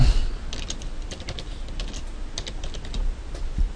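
Computer keyboard typing: a quick run of light keystrokes as a file name is entered, over a low steady hum.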